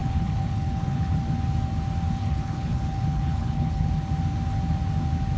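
Steady machine hum of commercial kitchen fans, a low rumble with one constant whine held throughout.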